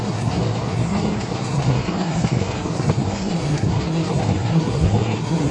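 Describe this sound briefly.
Automatic rotary printer-slotter-die-cutter for corrugated cardboard running, a steady hum under dense, continuous mechanical clatter.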